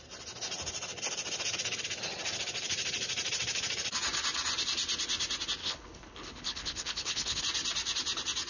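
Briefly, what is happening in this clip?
Abrasive scrubbing on the metal parts of a 1950s GE electric fan: runs of quick back-and-forth rubbing strokes.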